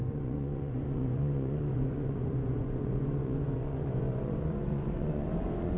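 Kawasaki Ninja sport bike engine running at highway speed under heavy wind rush on a helmet microphone. In the last couple of seconds the engine note rises steadily as the bike accelerates.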